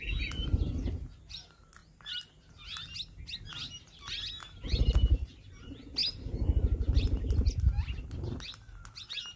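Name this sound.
parakeet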